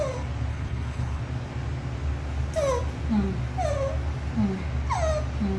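Baby macaque giving short high cries that each slide down in pitch: one near the start, then a quick run of about six in the second half. A steady low hum runs underneath.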